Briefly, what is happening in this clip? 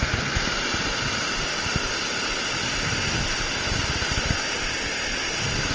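Small waterfall and rapids rushing steadily over rocks in a mountain stream.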